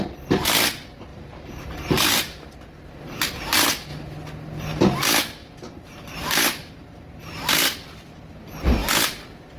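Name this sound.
impact wrench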